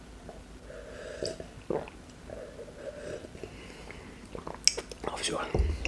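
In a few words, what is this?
drinking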